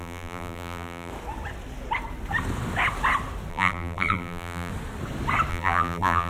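A dog barking in a run of about a dozen short, high yaps that start about one and a half seconds in, over a steady low background rumble.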